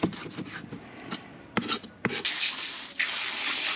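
A string of quick scraping strokes as a fish is scraped clean, then, a little past halfway, a loud rush of running water that breaks off briefly near the end.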